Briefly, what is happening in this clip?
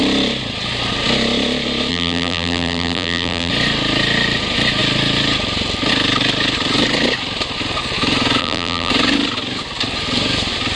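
KTM off-road dirt bike engine running under way, its pitch rising and falling as the throttle is opened and closed.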